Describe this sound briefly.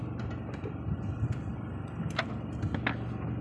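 A few separate light clicks and knocks.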